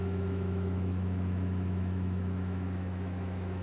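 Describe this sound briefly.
Honda EB12D silent diesel generator being started in winter.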